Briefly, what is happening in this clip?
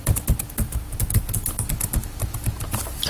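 Computer keyboard being typed on.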